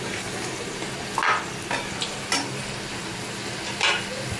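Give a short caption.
A few sharp clinks of a metal ladle against a steel kadai.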